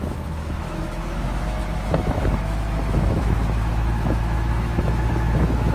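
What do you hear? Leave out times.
Belarus MTZ 820 tractor's four-cylinder diesel engine running under load while pulling a disc plough through the soil.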